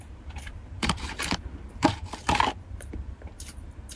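Thin plastic food tray crackling and scraping as a cake roll is handled and pulled out of it, in two louder bursts about a second and two seconds in, with small clicks between.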